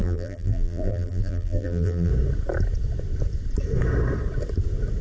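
Underwater sound picked up through a camera housing on a scuba dive: a steady low rumble of water moving past, with scattered sharp clicks and small gurgles.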